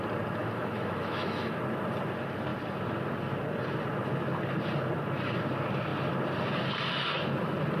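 Toyota Land Cruiser LC300 driving slowly, heard from inside the cabin: a steady engine and road noise. About seven seconds in, a brief, louder hiss rises over it.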